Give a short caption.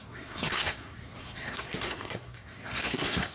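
Glossy magazine pages crinkling and tearing in a long run of sharp rustles as a pet worries at the magazine.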